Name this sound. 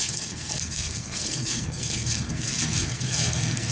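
knife cutting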